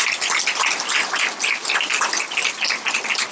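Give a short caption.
An audience applauding.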